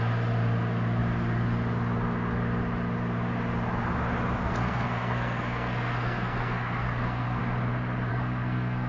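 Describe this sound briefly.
Road and traffic noise.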